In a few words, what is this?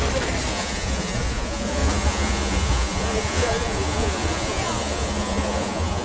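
car engine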